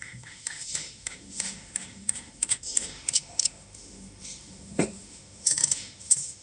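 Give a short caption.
Steel hardware clinking and knocking as a surge arrester's end fitting is assembled: a 19 mm combination wrench, M12 nut, washer and steel end cover tapping against each other and against the wooden table as the nut is run on and tightened. Irregular light clinks, with a few heavier knocks.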